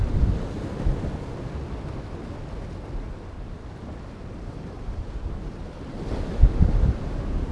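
Sea surf washing and breaking around shoreline rocks, a steady rushing, with wind gusting on the microphone in low rumbles, more of it near the end.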